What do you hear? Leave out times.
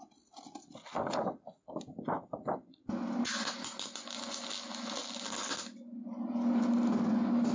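Electric arc welding filling an oversized countersunk hole in a steel plate.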